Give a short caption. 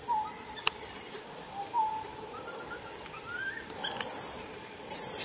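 Forest birdsong over a steady high insect drone.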